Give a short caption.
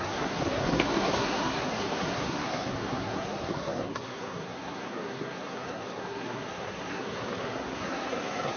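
Whitewater rapids rushing and splashing around a kayak's bow, with wind noise on the microphone.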